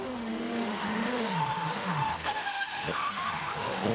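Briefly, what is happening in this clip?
Rally car engine coming off the throttle and braking into a corner, its revs falling, while the tyres slide and skid through the bend.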